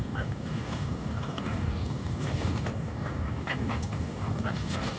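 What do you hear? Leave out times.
A dog.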